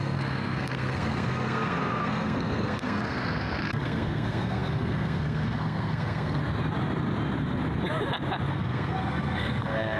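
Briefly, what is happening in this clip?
Loud, steady outdoor street noise of road traffic, with wind rushing over the microphone.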